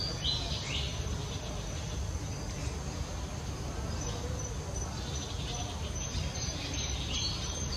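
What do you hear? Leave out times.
Outdoor ambience.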